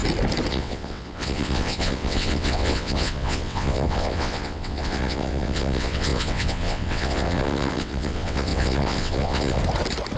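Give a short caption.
Mountain bike ridden fast down a steep, rooty and rocky trail: a steady rush of tyres on dirt with frequent rattling and clattering as the bike hits roots and rocks, and wind buffeting the camera microphone.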